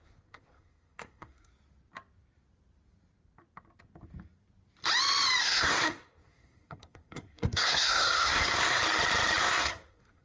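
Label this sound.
impact driver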